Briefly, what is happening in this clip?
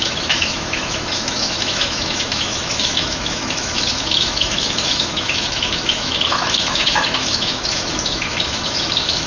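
Halibut pieces frying in hot oil in a pan: a steady sizzle full of fine crackling, flaring briefly a few times as more floured pieces are laid in.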